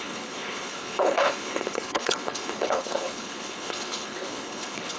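Shetland sheepdog puppy scrambling about on a hardwood floor: a cluster of scuffles and a few sharp knocks, the loudest between one and two seconds in.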